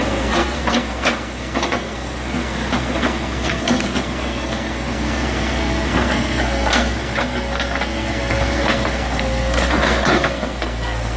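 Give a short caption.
Caterpillar 420F backhoe loader running, its diesel engine a steady low rumble with a wavering whine above it, while the rear bucket digs through logs and roots, making scattered sharp cracks and knocks of breaking wood.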